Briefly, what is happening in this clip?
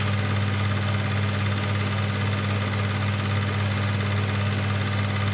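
Cine film projector running with a steady, unchanging low hum.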